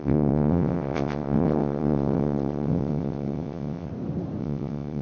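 Thunderclap from a close lightning strike: a sudden loud crack about a third of half a second in, a second swell just after, then a rumble that rolls on and slowly fades.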